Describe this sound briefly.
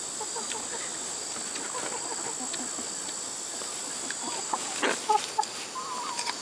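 Chickens clucking over a steady high-pitched insect drone.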